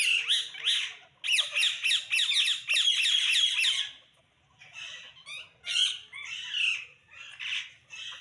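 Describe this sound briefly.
Rose-ringed parakeets (Indian ringnecks) squawking.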